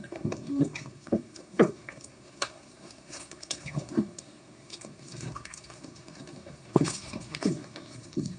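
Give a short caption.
Ducklings drinking and dabbling at a plastic water cup and pecking at feed: quick, irregular clicks and taps of their bills with small drips and splashes of water.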